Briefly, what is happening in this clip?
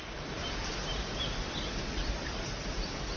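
Outdoor ambience.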